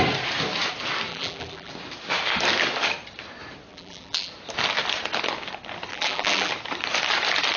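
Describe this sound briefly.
Small steel hardware for a generator wheel kit (bolts, washers and nuts) clinking and jingling as it is sorted by hand, with irregular knocks and scrapes as the generator frame and wooden boards are moved.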